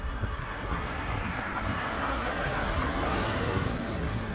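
Highway road traffic: a passing vehicle's rush of tyre and engine noise swells to a peak a little past the middle and eases off toward the end, over a low rumble.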